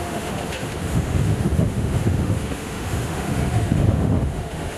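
Eyewall wind of a Category 4 hurricane blowing in heavy gusts and buffeting the microphone, with surges about two and four seconds in. A faint wavering whistle rides above it.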